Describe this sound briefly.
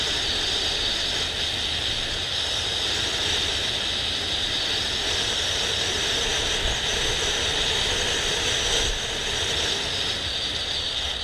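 A motor scooter riding along, its engine and tyre noise mixed with steady wind rush and rumble on a GoPro camera's microphone.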